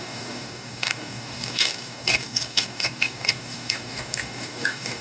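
Flathead screwdriver backing out small screws from the metal back housing of a VW Beetle speedometer. It makes faint, irregular metal clicks as the blade works in the screw slots, with one sharper click about two seconds in.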